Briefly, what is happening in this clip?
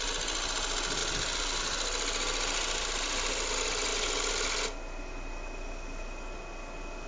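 A gouge cutting a spinning natural-edge bowl on a wood lathe: a rapid, pulsing cutting noise, because the edge meets wood and air by turns on each revolution.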